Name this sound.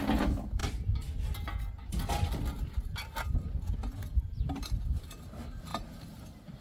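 shovel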